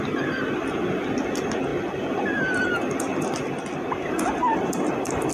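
A rose-ringed parakeet chick giving a few faint, thin chirps that slide slightly downward, over a steady low hum. Light clicks are heard from about halfway in.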